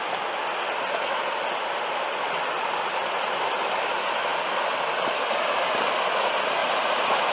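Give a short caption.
Rushing water of a small creek waterfall cascading over rock ledges, a steady hiss that grows gradually louder as it is approached.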